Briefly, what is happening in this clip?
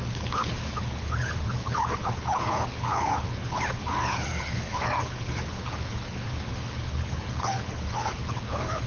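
Yorkshire Terrier puppies whimpering, with many short, high-pitched calls throughout.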